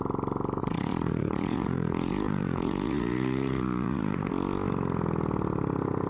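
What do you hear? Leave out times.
Honda TRX125 air-cooled single-cylinder four-stroke engine, freshly top-end rebuilt with a 56.5 mm big-bore piston, running on the bench with no muffler fitted. It runs steadily.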